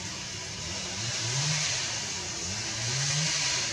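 A motor vehicle's engine accelerating: its pitch climbs, levels off, and then climbs again from lower down, about three times, as if shifting up through the gears. A steady high hiss runs underneath.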